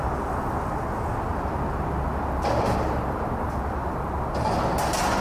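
Front-loader garbage truck's engine running as its lift arms lower the emptied dumpster, with a metal clunk about three seconds in and two more knocks near the end.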